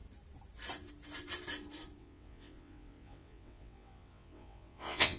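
Metal fittings and tools handled while assembling horns on a stand: a short stretch of light rattling clicks with a faint low ring, then one sharp metallic clink near the end that rings briefly.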